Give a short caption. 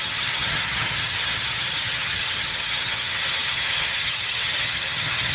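Loud, steady rush of air over the camera microphone during a wingsuit BASE jump in flight, a dense hiss with a low rumble.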